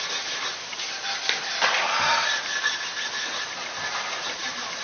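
A cloth rubbed back and forth over cello strings: a repeated scratchy rubbing, stroke after stroke.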